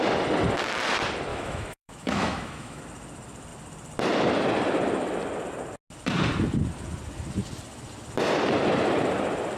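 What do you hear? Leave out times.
Six 1.75-inch reloadable ball shells fired one after another from a mortar tube.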